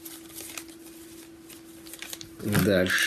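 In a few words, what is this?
card pack wrapper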